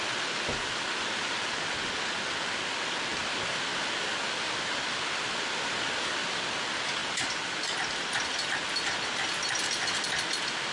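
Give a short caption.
A steady, even hiss throughout.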